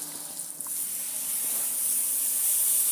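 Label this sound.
water spray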